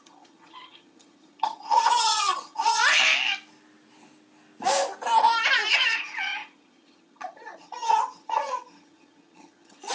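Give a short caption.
Infant laughing in about six separate bouts with short pauses between them. Short sharp noises come just before three of the bouts.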